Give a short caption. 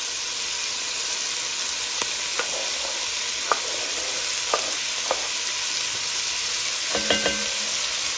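Chopped bacon sizzling in its own fat in an enamelled cast-iron Dutch oven, stirred with a wooden spoon that knocks and scrapes against the pot now and then.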